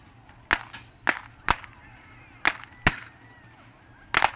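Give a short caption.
Seven sharp gunshot cracks, blank rounds fired from revolvers during a mock train robbery.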